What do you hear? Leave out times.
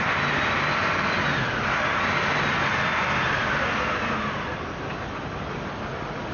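Airport ramp noise: a steady rumble of ground vehicles and equipment.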